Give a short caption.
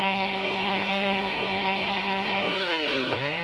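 Stihl 021 two-stroke chainsaw running.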